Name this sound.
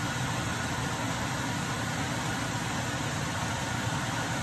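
hum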